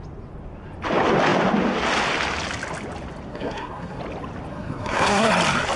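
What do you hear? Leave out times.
A man jumps feet-first into a swimming pool.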